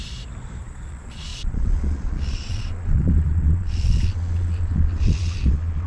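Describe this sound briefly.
Wind buffeting the microphone.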